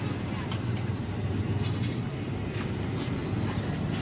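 Steady low rush of a gas wok burner at full flame, with a few sharp clicks of a metal spatula against the wok.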